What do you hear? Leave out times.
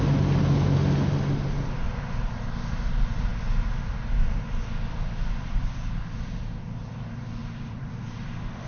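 Diesel engines of grain-harvest machinery (combine harvesters and tractors) running steadily under load.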